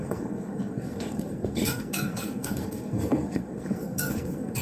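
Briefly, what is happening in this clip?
Wooden spoon stirring chunks of potato and carrot in a pot of stew, knocking and scraping against the riveted metal pot in irregular clicks and knocks over a low steady background noise.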